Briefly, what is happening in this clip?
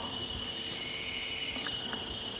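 Night insect chorus.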